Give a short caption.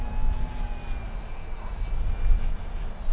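Wind rumbling on the microphone, with a faint, slightly falling whine from the small brushless electric motor and propeller of an RC plane flying high overhead.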